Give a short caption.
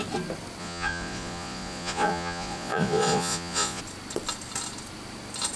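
Metal clinks, knocks and scrapes of a steel lid lifter and the coal-covered cast-iron Dutch oven lid as the lid is hooked, rattled and lifted.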